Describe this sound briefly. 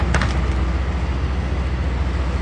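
Engines of heavy tree-service equipment running steadily with a low, even throb. A few sharp knocks and clacks sound over it.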